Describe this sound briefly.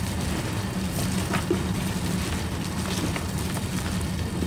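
Gloved hands mixing thick red pepper kimchi seasoning into sliced vegetables in a plastic tub: soft wet squishing and crackling, with a few sharp knocks.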